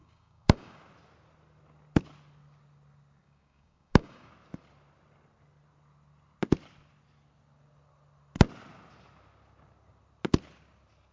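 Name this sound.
fireworks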